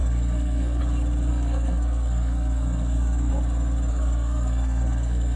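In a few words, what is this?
excavator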